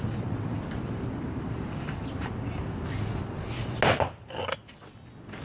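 An 8-pound sledgehammer dropped onto a small concrete slab reinforced with Helix micro rebar. There are two sharp knocks a fraction of a second apart about four seconds in, and the blow cracks the slab.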